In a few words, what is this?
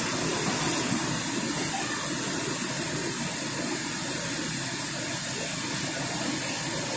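sea waves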